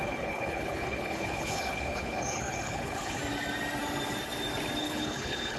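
Train rolling slowly through the station, a steady rumble with several thin, high metallic squeals from the running gear that fade in and out.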